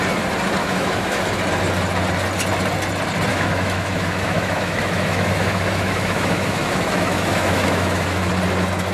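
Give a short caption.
Kubota DC-70 combine harvester running under load as it cuts rice: a steady diesel engine drone with a dense rushing noise from the cutting and threshing gear over it.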